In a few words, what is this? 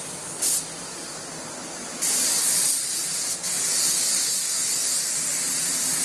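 spray gun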